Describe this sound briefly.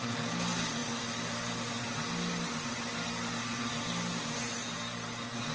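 CNC milling machine spindle running as an end mill bores a hole in a cast-aluminium engine crankcase.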